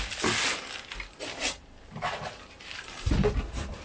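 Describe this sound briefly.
Plastic bag wrapping crinkling and rustling as an electric unicycle is handled and lifted out of its cardboard box.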